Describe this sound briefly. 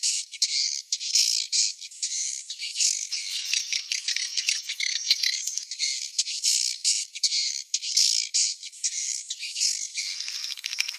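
Swiftlet lure call mixed from roosting swiftlet sounds: a dense chorus of high chirps and twitters.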